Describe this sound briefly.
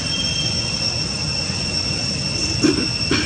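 A steady, unbroken high-pitched insect drone at two held pitches, over a low rumbling background.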